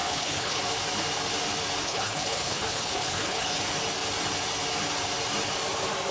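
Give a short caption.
Hoover WDYN 11746 PG8 washer-dryer spinning empty at 1400 rpm. Its inverter motor, drive belt and drum pulley make a steady whir with a few constant tones.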